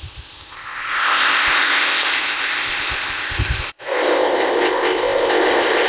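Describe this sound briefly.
Wet tapioca pearls sizzling on the hot plates of a round waffle maker: a faint steady hiss with a few small knocks.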